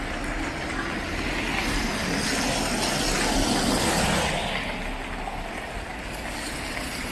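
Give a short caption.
Street traffic on a wet road: tyre hiss from passing cars swells and fades several times over a steady low rumble.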